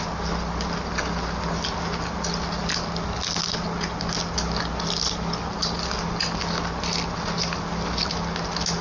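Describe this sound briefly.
A person chewing raw vegetable salad (shredded carrot and greens).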